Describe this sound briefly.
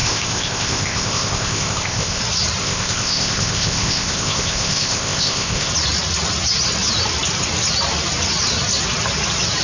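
Steady trickle of running water.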